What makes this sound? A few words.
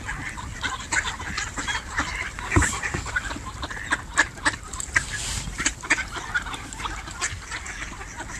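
duck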